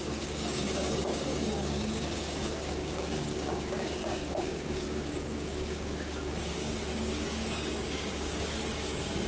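Canned sardines in their sauce sizzling in a hot stainless steel pot while being stirred with a metal spoon, which clicks against the pot a few times.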